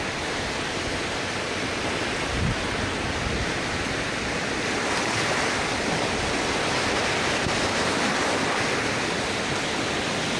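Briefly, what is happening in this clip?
Ocean surf.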